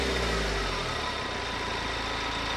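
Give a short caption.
BMW E90 3 Series engine idling steadily at operating temperature.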